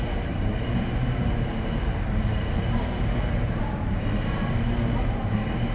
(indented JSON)
{
  "title": "Beitou - In the bottom of the track",
  "date": "2013-08-06 21:28:00",
  "description": "In the bottom of the track, Environmental Noise, Sony PCM D50 + Soundman OKM II",
  "latitude": "25.13",
  "longitude": "121.50",
  "altitude": "10",
  "timezone": "Asia/Taipei"
}